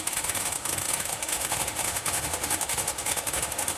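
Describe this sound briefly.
Stockcar F1 race car engines running together, a loud, dense engine noise with a fast crackle.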